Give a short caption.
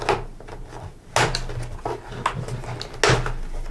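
Cheek pads being pulled out of an HJC i70 motorcycle helmet: a run of sharp, irregular clicks and snaps as the pads' fasteners let go of the shell, over a steady rustle of foam and fabric being handled.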